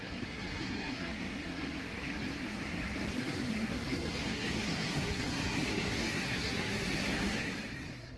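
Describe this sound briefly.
A freight train rolling past with steady wheel-on-rail noise.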